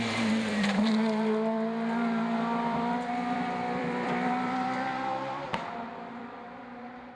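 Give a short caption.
Three tuned hatchback race cars accelerating hard up a hillclimb course one after another. Each engine revs high and shifts up as the car comes near and fades away, with a couple of sharp pops along the way.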